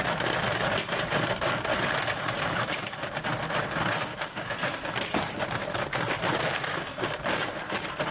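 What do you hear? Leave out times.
Small stamped steel parts clicking and clattering against each other and on stainless steel as a magnetic slide conveyor drags them out of a hopper and up its textured bed. The sound is a dense, uneven run of small metallic clicks.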